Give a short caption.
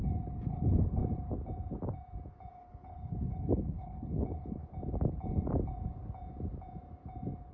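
A level crossing warning bell rings with a steady tone while a 521 series electric train approaches and runs past.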